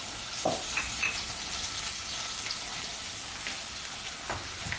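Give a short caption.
Tomatoes and garlic frying in a steel pot with a steady, soft sizzle. Over it come scattered wooden knocks and taps from the mortar and spoon against the pot.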